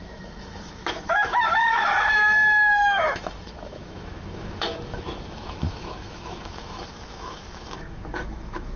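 A rooster crows once, starting about a second in and lasting about two seconds. Under it, garlic fries faintly in oil in a wok. Two sharp metal knocks come at about one second and four and a half seconds in.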